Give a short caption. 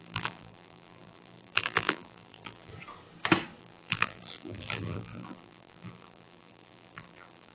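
Computer keyboard keys clicking.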